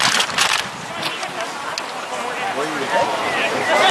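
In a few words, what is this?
shouting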